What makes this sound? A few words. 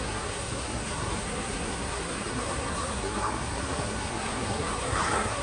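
bird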